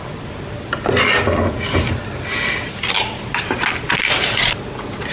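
Slotted metal spatula scraping browned ground beef across a wooden cutting board into a glass baking dish, then a quick series of light clicks and taps as dry lasagna noodles are laid in the dish.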